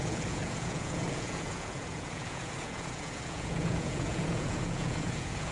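Steady low engine rumble with wind hiss, like the inside of an aircraft in flight.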